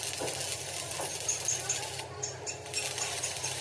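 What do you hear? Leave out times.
Metal-repair workshop noise: a steady hissing crackle.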